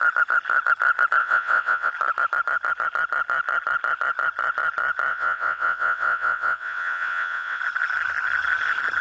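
Asian common toad calling: a loud, fast pulsed trill, about eight pulses a second, that runs together into a steadier trill about six and a half seconds in. It is the male's mating call.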